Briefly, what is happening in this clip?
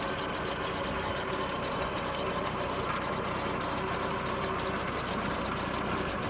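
Farmall 140 tractor's four-cylinder engine running steadily at an even speed, turning the flat belt that drives a buzz saw from the PTO, with the saw spinning free and not cutting.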